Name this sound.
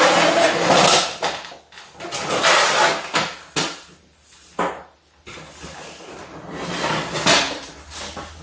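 sheet metal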